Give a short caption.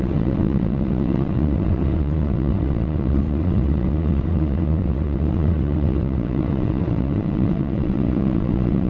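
Steady cabin noise of an airliner on approach: engine and airflow rushing, with a low hum and a deeper drone that swells in and fades out several times.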